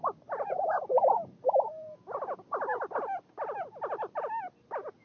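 Lesser prairie chickens calling in courtship display: a quick run of short calls that bend up and down in pitch, several overlapping one another.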